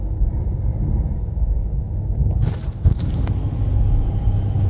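Low running rumble inside an electric suburban train carriage. It sounds muffled at first, then opens up about halfway in, with a short burst of scraping and clatter.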